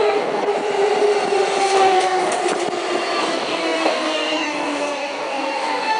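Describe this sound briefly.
Seibu 6000-series electric commuter train running past close by, its motor whine falling steadily in pitch as it slows, over the rumble and clicks of its wheels on the rails.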